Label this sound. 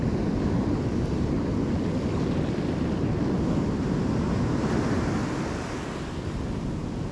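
ocean waves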